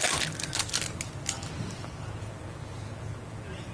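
Foil wrapper of a Bowman Chrome baseball card pack torn open and crinkled, a short run of crackles in the first second or so that dies away, then near silence.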